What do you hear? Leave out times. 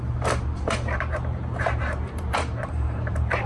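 Irregular clicks and knocks of plastic and metal parts as a mobility scooter's steering tiller is worked down onto its steering base, over a steady low hum.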